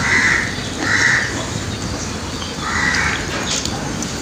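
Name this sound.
animal call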